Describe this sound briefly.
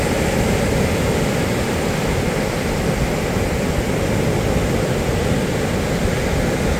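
Surf breaking and washing up a sandy beach: a steady rushing noise with a heavy low rumble and no distinct single crashes.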